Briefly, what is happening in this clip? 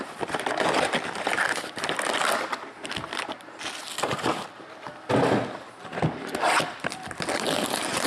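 Cellophane shrink wrap crinkling and tearing as a 2015-16 Panini Prizm basketball hobby box is unwrapped and opened by hand, in irregular crackling bursts with brief pauses.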